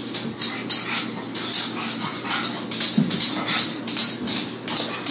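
Pug making a quick, steady run of short, hissy huffs, about three a second, as it spins round on a rug.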